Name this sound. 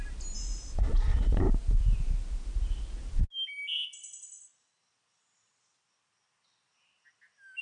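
bird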